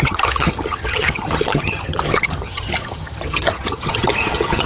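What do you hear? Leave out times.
A husky lapping water from a travel water bottle's trough, quick wet laps in rapid succession.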